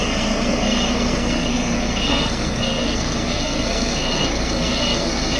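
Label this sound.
reversing alarm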